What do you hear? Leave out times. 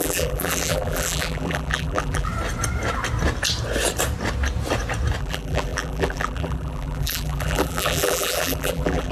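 Crunchy biting and chewing of roasted bamboo shoots, with the scrape and crackle of the charred husks being peeled.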